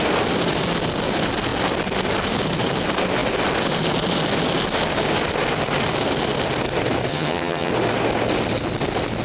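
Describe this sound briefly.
Steady wind rush over a motorcycle-mounted camera's microphone while riding at speed, with the motorcycle's engine running underneath.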